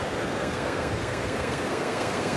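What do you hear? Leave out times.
Icy waterfall running: a steady, even rush of falling water.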